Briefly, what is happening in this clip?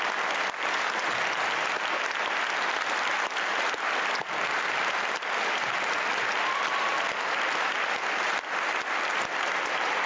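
Audience in a concert hall applauding steadily and at length.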